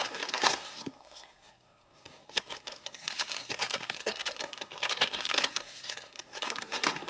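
Thin plastic seed-starting trays and a cardboard box being handled: crinkling, rustling and light plastic clicks as stacked trays are pulled out and set down and the box flaps are worked. There is a short quiet pause about a second in.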